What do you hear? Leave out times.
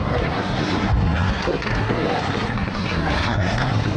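Wind rumbling on the microphone over lake water lapping against shoreline rocks.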